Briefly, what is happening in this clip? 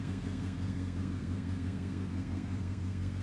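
Suzuki Hayabusa 1340 cc inline-four engine idling steadily after being started, running to check it after new spark plugs and a new air filter were fitted.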